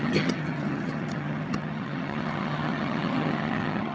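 Steady outdoor background noise with a single short click about half a second in.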